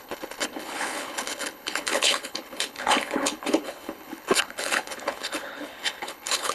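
Cardboard box being handled and opened: a string of sharp knocks and scrapes as it is tipped up and its flaps are pulled open, the loudest about one and a half to two and a half seconds in.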